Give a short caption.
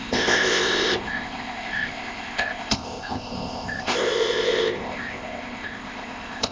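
Hospital life-support equipment.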